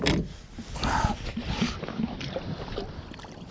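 Handling noises aboard a plastic fishing kayak: a sharp knock at the start, then scattered light knocks and rustling of gear against the hull, with water splashing near the end as the landing net goes into the water.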